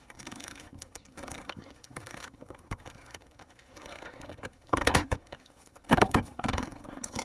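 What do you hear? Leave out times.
Irregular clicks, rattles and metal clatter of hand tools and a loose sheet-metal panel being worked free at a car's inner fender. The clatter comes in separate bursts.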